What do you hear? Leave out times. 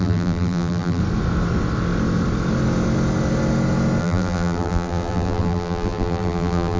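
Kawasaki Z650's parallel-twin engine running under way, its note rising and falling as the throttle opens and closes, over steady wind noise.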